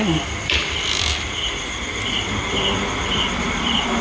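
A cricket chirping in short, evenly spaced pulses, about two a second, with a sharp click near the start.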